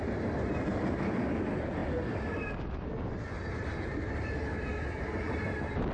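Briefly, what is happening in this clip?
Freight cars (flatcars and tank cars) rolling past close by: a steady rumble and clatter of steel wheels on rail, with a wavering high squeal from the wheels running through it.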